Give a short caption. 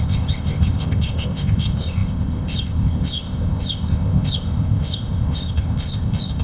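Marsh warbler singing: a fast, varied, unbroken run of high chattering notes and trills.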